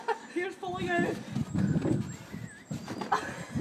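Two people laughing and squealing, their voices sliding up and down in pitch, with a few short sharp snaps near the start and again about three seconds in.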